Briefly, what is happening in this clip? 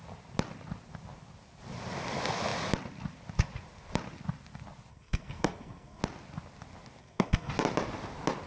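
Aerial fireworks display.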